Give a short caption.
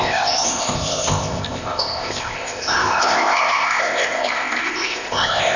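A basketball bouncing on a hardwood gym floor during live play, with players and spectators calling out over it in the gymnasium.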